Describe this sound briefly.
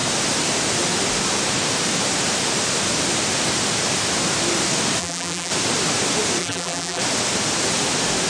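Waterfall rushing: a steady, even hiss with no breaks.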